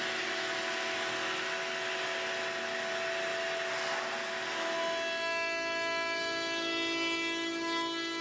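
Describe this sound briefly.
Shop vacuum running steadily, a loud whining drone with several held tones, used to suck rust sludge out of an old air compressor tank.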